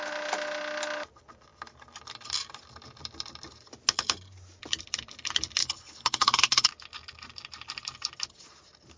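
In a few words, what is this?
drill press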